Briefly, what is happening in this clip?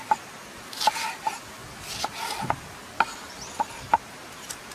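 Kitchen knife slicing a red bell pepper on a wooden chopping board: short crisp crunches as the blade goes through the flesh and sharp taps as it strikes the board, about nine taps at an uneven pace.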